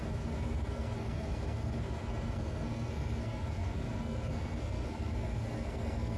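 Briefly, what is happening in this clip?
Oil-fired Slant/Fin boiler running.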